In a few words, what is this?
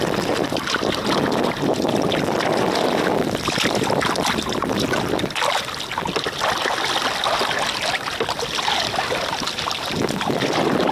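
kayak paddling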